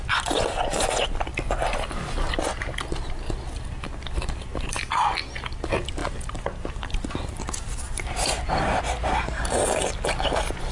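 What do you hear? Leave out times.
Close-miked eating sounds: wet chewing, biting and lip smacks as braised beef marrow bones and their marrow are eaten, with scattered small clicks.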